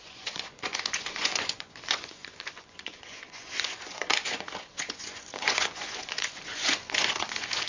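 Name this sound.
envelope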